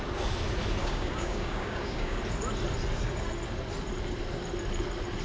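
Wind noise on the microphone of a bike-mounted GoPro during a street ride, deep and gusting, with the bicycle rolling over pavement. The voices of people on the street can be heard.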